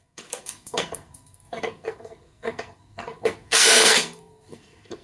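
DeWalt brushless cordless drill backing out a screw, one burst of about half a second near three and a half seconds in whose pitch drops as it stops. Small clicks and taps of the drill and screws come before it.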